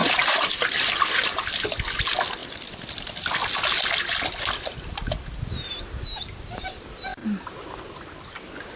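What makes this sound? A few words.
dog splashing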